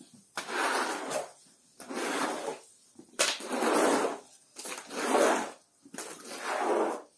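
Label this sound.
squeegee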